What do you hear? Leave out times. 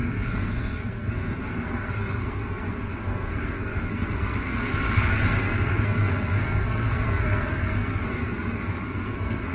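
Airflow rushing past the camera microphone in paraglider flight: a steady wind rumble with slow swells.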